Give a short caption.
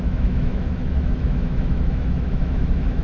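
A carbureted Ford's engine running steadily with road noise while it cruises along, with no change in speed.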